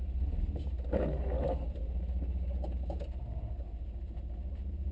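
Chevy S-10 Blazer engine running at low revs with a steady, evenly pulsing low rumble as the truck crawls over a rocky trail, heard from inside the cab.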